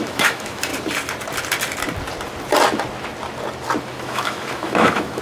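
Small clicks and knocks of hands working small parts, with two louder knocks about two and a half and four and a half seconds in.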